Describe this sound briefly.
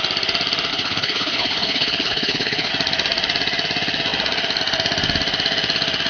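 Honda FJ500 DLX rotary tiller's small petrol engine running steadily while its prototype spring tines dig through soil.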